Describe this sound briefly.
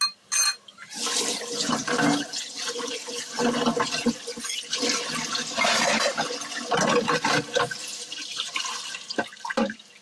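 Breaded green-banana kebabs deep-frying in hot oil.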